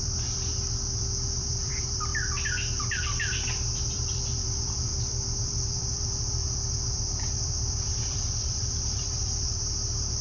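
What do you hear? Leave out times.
Steady, high-pitched chorus of insects.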